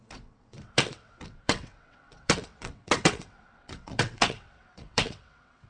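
Irregular sharp knocks of roofers nailing timber boards onto the roof rafters, about fifteen strikes, some coming in quick pairs.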